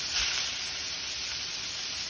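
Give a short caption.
Chopped pork belly sizzling steadily in a hot non-stick frying pan as it is stirred.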